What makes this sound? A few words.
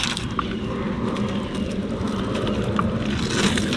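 ambient noise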